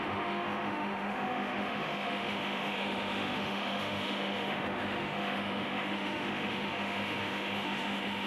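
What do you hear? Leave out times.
Aquarium filter pump running with a steady hum, its return water splashing and trickling into the tank surface.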